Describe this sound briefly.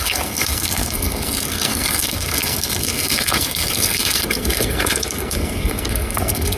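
Rain pattering and dripping, scattered drops ticking.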